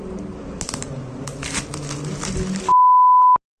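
Plastic bubble wrap and a cardboard box crinkling and rustling as they are handled, with a few sharp clicks. About three seconds in, a loud, steady, high beep cuts in for under a second, an edit bleep laid over the sound, and stops abruptly into dead silence.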